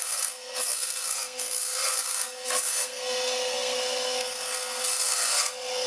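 Wood lathe running with a steady motor whine while a turning tool cuts the spinning apricot-wood blank, a hissing scrape that comes and goes in strokes. The whine cuts off suddenly near the end.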